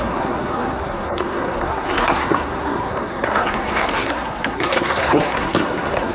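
Kayak paddle strokes: the blades dip and pull through the water with soft splashes and drips. The strokes start about one and a half seconds in and stop about five and a half seconds in, over a faint steady background.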